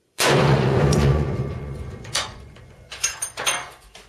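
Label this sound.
rifle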